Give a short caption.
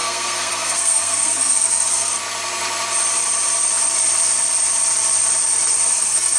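Chinese mini lathe running steadily, its motor and headstock gears giving a loud whine, while a carbide insert tool takes a cut on a mild-steel workpiece.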